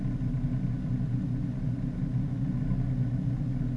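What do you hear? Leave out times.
Fishing boat's engine running steadily with a low, even hum.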